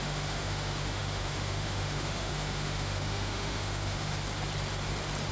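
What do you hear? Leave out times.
Steady rain falling, an even hiss, over a constant low rumble.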